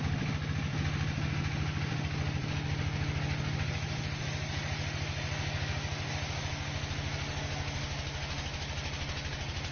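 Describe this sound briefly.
Band sawmill running with a steady low drone.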